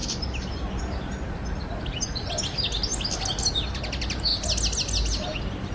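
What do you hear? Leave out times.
European goldfinch singing: a long run of rapid, high twittering phrases with short pauses between them.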